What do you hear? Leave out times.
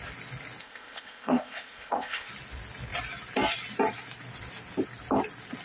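Flat wooden spatula knocking and scraping against the pan while stirring shrimp in a thick butter-garlic sauce that has been reduced.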